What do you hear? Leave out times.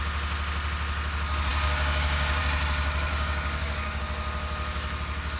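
FAW 28-380 truck's diesel engine idling steadily, with a deep, fast, even pulsing.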